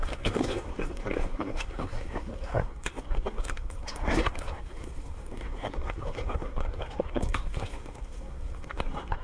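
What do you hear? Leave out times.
Close-miked wet eating sounds: sucking, chewing and lip-smacking on spicy braised pig stomach and large intestine, made of many irregular moist clicks and smacks.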